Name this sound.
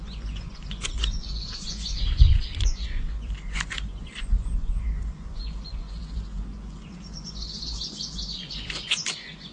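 songbird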